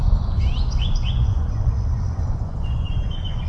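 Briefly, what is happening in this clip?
Small birds chirping and trilling over a steady low rumble.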